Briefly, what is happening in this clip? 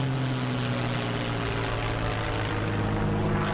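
Military aircraft passing overhead.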